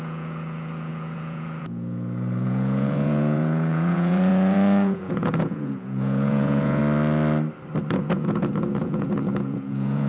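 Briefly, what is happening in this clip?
BMW G80 M3's twin-turbo inline-six through its stock exhaust with the valves opened, cruising at part throttle.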